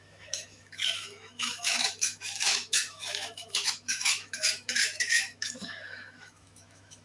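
Knife blade scraping the white outer layer off a wet black clay chunk, a run of short scraping strokes about two a second that dies away near the end.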